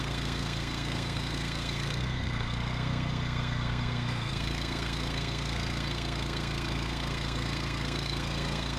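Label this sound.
pressure washer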